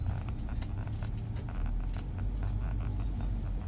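Street traffic noise: a steady low rumble of passing vehicles and motorbikes, with frequent short clicks and rattles.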